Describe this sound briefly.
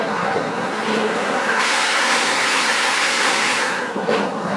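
Train noise from just behind the Bulleid Light Pacific steam locomotive 34046: steady running and rail noise with a hum.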